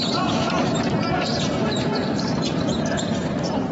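Basketball game court sound: a ball bouncing on the hardwood floor during play, under faint shouts and chatter from players and the small crowd.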